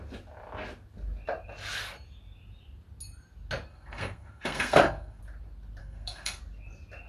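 40 kg adjustable dumbbell lifted out of its stand and set back into the cradle: hard clacks and clunks of the handle and weight plates, the loudest clunk about five seconds in. Soft scuffs of shoes on brick paving come before.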